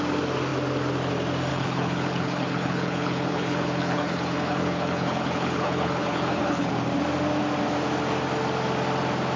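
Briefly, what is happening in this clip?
1944 Farmall H tractor's four-cylinder engine running steadily as the tractor drives forward.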